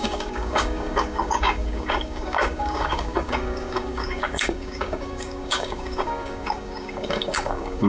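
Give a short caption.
Close-miked chewing of rotisserie chicken, with many short wet mouth clicks and smacks.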